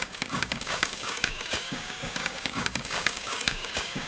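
A cordless drill and then a jigsaw cutting through the plastic bottom of a trash can: a continuous rattling grind with irregular clacks, and a motor whine that rises in pitch twice.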